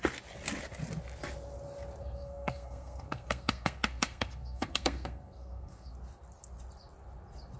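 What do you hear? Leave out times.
Potting soil poured from a plastic scoop into a plant pot.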